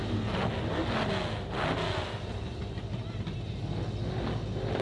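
Muscle car engine running with a steady low rumble.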